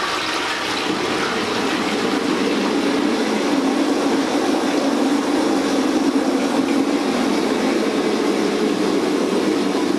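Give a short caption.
Water rushing steadily into a concealed toilet cistern through its fill valve, a continuous hiss.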